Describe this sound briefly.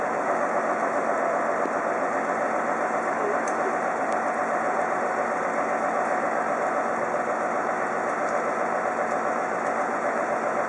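Diesel engine of a Mercedes loader-crane truck running steadily at idle while the crane works, a dense, even engine sound with no changes in pitch.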